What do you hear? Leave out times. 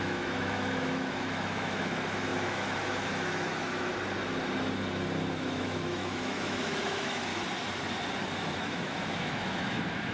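Class 150 Sprinter diesel multiple unit's underfloor Cummins diesel engines idling at a platform.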